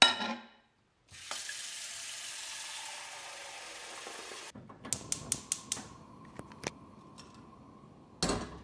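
A metal clank, then a kitchen tap runs into a small stainless-steel saucepan for about three seconds and stops. A gas hob's spark igniter clicks rapidly several times as the burner is lit, with a few more clicks after. Near the end there is one heavier clunk, the saucepan set down on the hob's grate.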